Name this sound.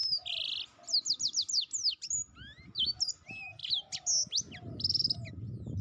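canary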